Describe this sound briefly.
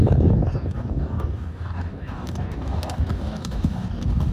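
Hoofbeats of a horse cantering on sand arena footing, a run of short thuds, with voices in the background.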